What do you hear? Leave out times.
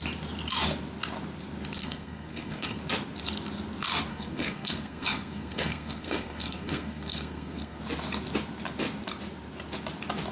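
Flaming Hot Cheetos being bitten and chewed: irregular sharp crunches with quiet gaps between them.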